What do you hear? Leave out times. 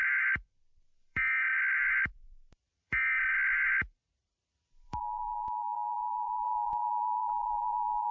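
Emergency Alert System tones.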